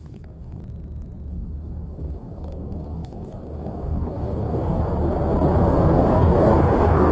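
A low, rumbling roar from the film's soundtrack that swells steadily louder.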